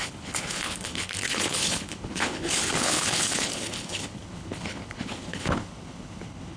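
Plastic shrink wrap crinkling and tearing as it is pulled off a boxed set, in dense crackles that are busiest around two and a half seconds in. A single dull thump comes near five and a half seconds in.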